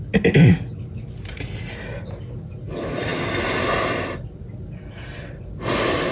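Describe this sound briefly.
A person breathing audibly close to the microphone.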